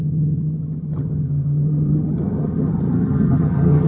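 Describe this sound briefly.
1967 Austin-Healey 3000 Mark III's three-litre straight-six accelerating, its pitch rising through the revs.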